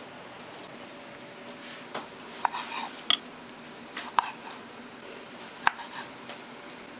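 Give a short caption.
A chef's knife knocking on a wooden cutting board as cherry tomatoes are halved.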